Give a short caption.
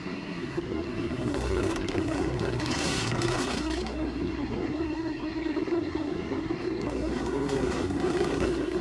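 Steady loud roar and rush picked up by the onboard camera of a Space Shuttle solid rocket booster in flight.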